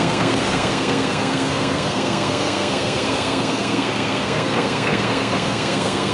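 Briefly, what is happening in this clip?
Tracked demolition excavator running steadily, its engine and hydraulics working the arm and jaw attachment. A few crunches and knocks of rubble and metal come through.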